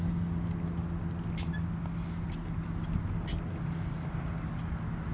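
Steady low mechanical drone, like a running engine, with a few faint clicks over it.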